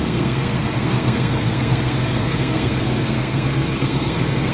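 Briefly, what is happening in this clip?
Mercedes-Benz OC500LE diesel bus heard from inside the cabin while under way: a steady engine drone with road noise.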